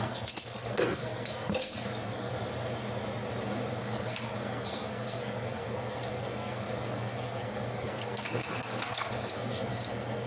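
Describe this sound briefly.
Steel kitchen knife drawn again and again through a handheld pull-through knife sharpener.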